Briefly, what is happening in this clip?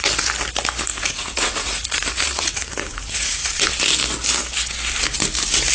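Hands crushing and crumbling blocks of dry, paste-coated floral foam.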